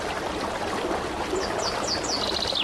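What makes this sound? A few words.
songbirds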